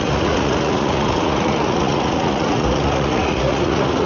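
City street traffic: a large vehicle's engine running under a steady hiss of road noise.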